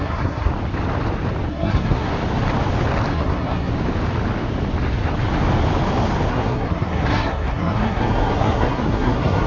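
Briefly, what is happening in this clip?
Steady wind buffeting on an action camera's microphone during a ride on a Honda PCX 125 scooter, with the scooter's single-cylinder engine and road noise underneath.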